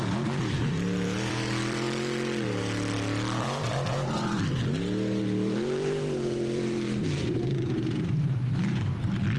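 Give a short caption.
Mega mud truck's engine revving hard, its pitch climbing and dropping over and over as the throttle is stabbed on and off while the truck crosses the dirt obstacles.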